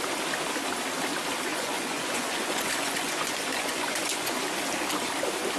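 Small rocky mountain brook running over stones and little plunge pools, a steady rush of water, with a few faint clicks about halfway through.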